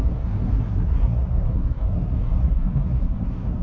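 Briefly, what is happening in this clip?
Volkswagen Kombi van driving at a steady speed, heard from inside the cab: a constant low engine and road rumble.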